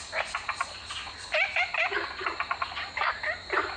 Fuyang Eco Park, Taipei City - Frog sound
In the park, Frog sound
Zoom H2n MS+XY
Taipei City, Taiwan, 5 July 2015, ~19:00